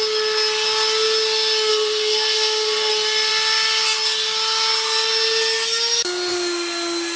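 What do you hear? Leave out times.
Electric orbital finishing sander running on birch plywood: a steady motor hum with a rasping pad. Its pitch and tone jump abruptly several times.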